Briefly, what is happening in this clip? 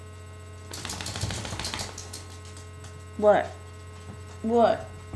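A steady low electrical hum under a few short voiced sounds.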